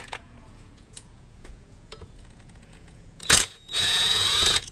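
Power drill unscrewing a brake disc bolt: a short burst about three and a half seconds in, then about a second of steady running with a high whine that stops abruptly. A few light clicks of the bit against the bolt come near the start.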